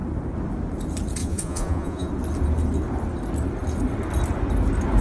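Light metallic jingling of small metal pieces, a rapid, irregular run of tiny clinks that starts about half a second in and continues, over a low steady rumble.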